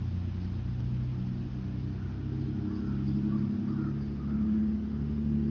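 A motor engine running: a low, steady hum whose pitch shifts up and down a few times.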